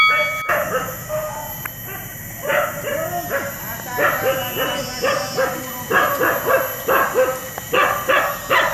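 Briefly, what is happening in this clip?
A pack of hunting dogs barking and yipping in many short, repeated bursts.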